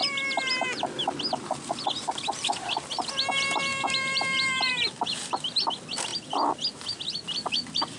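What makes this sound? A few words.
chicken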